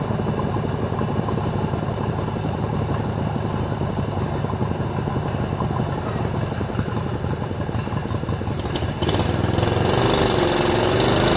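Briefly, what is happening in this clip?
Riding lawn mower engine running steadily.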